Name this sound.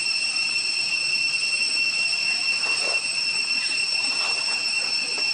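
insects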